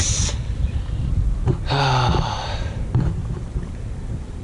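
A man lets out a breathy sigh, then a short voiced sigh with a wavering pitch about two seconds in, over a low rumble of background noise.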